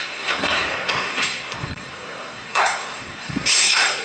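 Short, scattered clanks and scrapes of hand tools against metal engine parts, about five in four seconds, the loudest a sharp scrape near the end.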